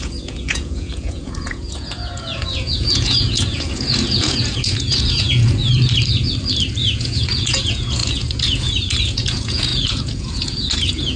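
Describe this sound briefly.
Close-up eating sounds, chewing with short sharp lip-smacking clicks, over birds chirping in rapid runs of short falling notes.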